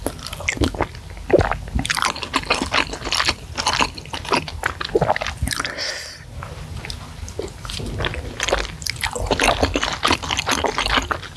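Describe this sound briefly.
Close-miked eating of spicy seblak with noodles and meatballs: wet chewing and smacking with many small, irregular mouth clicks.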